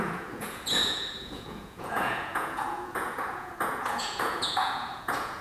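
Table tennis ball clicking off the rackets and bouncing on the table during a rally, about two sharp pings a second, each with a short ringing tail.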